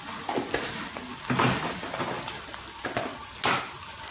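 Pounded dried chili, shallots and dried shrimp frying in oil in a steel wok, a steady sizzle. A few sharp clicks sound over it, the two loudest about two seconds apart.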